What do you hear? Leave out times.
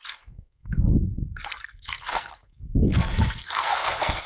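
Hands digging and squelching through wet mud and muddy water in irregular scoops, with sloshing and splashing.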